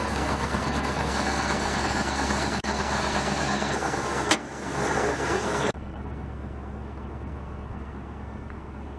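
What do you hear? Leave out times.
Truck-mounted hydraulic drilling rig's engine running steadily, driving the hydraulics while the outriggers are set.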